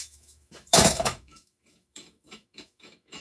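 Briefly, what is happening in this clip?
A wrench clanking and scraping on a brass pipe union as it is forced loose.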